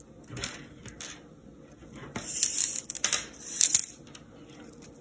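Plastic pony beads clicking together and string scraping through them as the bead cuff is handled and threaded. A few scattered clicks, then a run of scratchy rustling and clicks from about two to three and a half seconds in.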